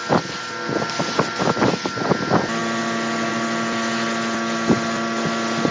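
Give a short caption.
Gravity-feed air spray gun hissing as it sprays finish onto wood, with scattered clicks.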